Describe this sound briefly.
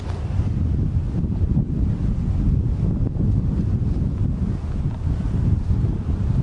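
Wind blowing across the microphone.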